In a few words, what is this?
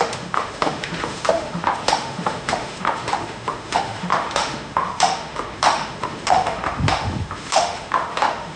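horse hooves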